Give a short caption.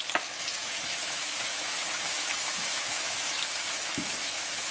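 Chopped onion, scallions, tomato and garlic sizzling steadily in hot oil in a frying pan, with a spatula knocking and scraping against the pan now and then as it is stirred.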